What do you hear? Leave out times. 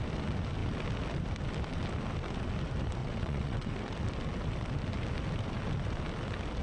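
Wind buffeting the microphone of a cyclist riding fast downhill: a steady, heavy low rush with no pauses.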